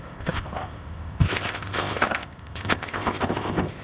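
Plastic and fabric items clicking, knocking and rustling as they are handled and lifted out of a pickup's glove box, over a steady low hum.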